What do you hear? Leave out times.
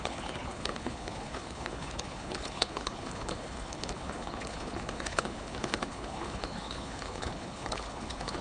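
Rain falling steadily on a wooden play tunnel and the wood chips around it: an even hiss with many sharp, separate drop clicks close by.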